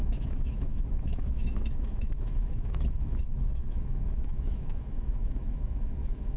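Road and engine noise inside a moving car's cabin: a loud, steady low rumble.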